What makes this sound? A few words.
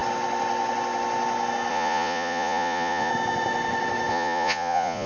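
metal lathe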